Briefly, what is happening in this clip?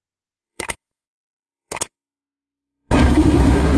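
Heavy diesel engines of earthmoving machinery, a bulldozer and dump trucks, running steadily.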